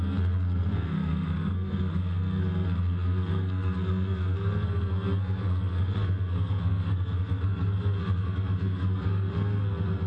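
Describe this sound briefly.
DJI Phantom quadcopter's motors and propellers humming steadily, heard close up through the camera mounted on the drone, the pitch wavering slightly now and then.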